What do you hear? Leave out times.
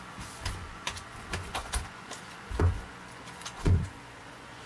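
Hands with long acrylic nails handling cards on a wooden table: light clicks and taps.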